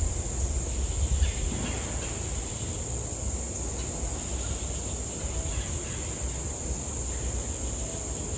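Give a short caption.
Steady high-pitched drone of insects in the yard, over a low rumble, with a few faint knocks.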